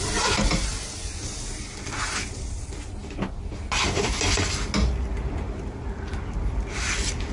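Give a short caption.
Light knocks and scrapes of a spatula and spoon against a nonstick frying pan and a glass mixing bowl while chickpea-flour pancakes are flipped and fresh batter is added.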